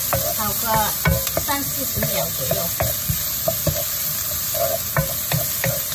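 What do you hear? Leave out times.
Diced bell peppers, shallots, scallions and garlic sizzling in oil in a nonstick wok while a wooden spatula stir-fries them, with irregular knocks and scrapes of the spatula against the pan.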